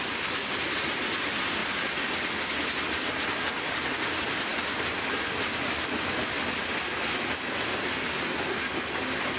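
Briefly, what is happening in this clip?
Freight train of covered hopper cars rolling steadily past a grade crossing, a loud, even rumble of steel wheels on the rails.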